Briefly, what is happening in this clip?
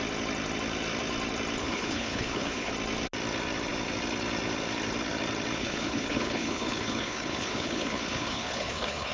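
Two-stroke petrol disc cutter running at idle.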